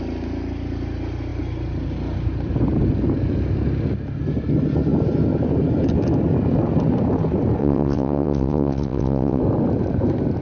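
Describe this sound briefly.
Motorcycle ridden from the rider's seat.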